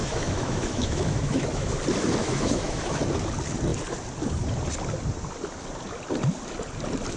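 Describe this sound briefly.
River rapids rushing around a paddle board, with paddle strokes splashing in the water and wind buffeting the microphone.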